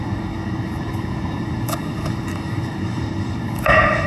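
Chef's knife cutting red bell pepper on a wooden end-grain butcher block: a faint tap about halfway through, then one sharp, loud knock of the blade on the board near the end, with a short ringing tail.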